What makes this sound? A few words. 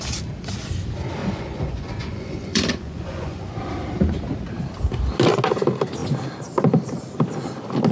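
window frame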